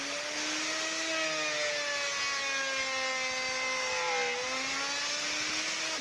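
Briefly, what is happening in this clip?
Router with a flush trim bit cutting a channel in MDF, a steady motor whine whose pitch sags and recovers under load.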